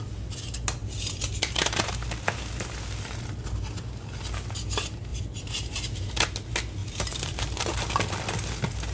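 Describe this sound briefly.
Reformed gym chalk blocks (gym chalk, cornstarch, acetone and citric acid) snapped and crushed by hand into a bed of loose powder: an irregular string of crisp cracks and crunches with softer crumbling between them, over a steady low hum.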